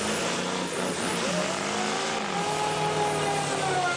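Diesel pickup truck doing a burnout: the engine revving hard with its rear tyres spinning. The sound cuts in abruptly, and the engine pitch climbs over the first couple of seconds, then holds high.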